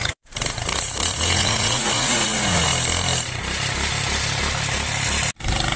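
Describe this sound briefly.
Small motorcycle engine running hard and revving under load as the bike is ridden up a steep rocky slope.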